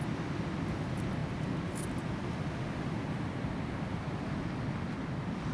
Lüdao Township, Taitung County - Environmental sounds
Environmental sounds, sound of the waves
Zoom H2n MS +XY
Taitung County, Taiwan, October 2014